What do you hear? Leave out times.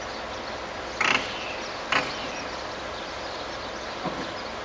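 Distant diesel locomotive approaching over steady outdoor background noise.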